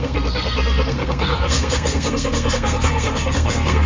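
A pit bull panting quickly with its mouth open, about five breaths a second, the breaths growing plainer about two seconds in. It is just catching its breath.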